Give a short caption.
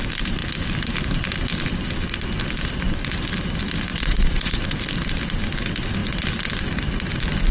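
Wood bonfire crackling, with dense, irregular pops and snaps over a low, steady rumble.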